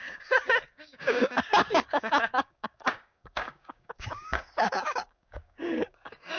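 A group of young people laughing and talking over one another, with no clear words, and a few sharp knocks near the middle.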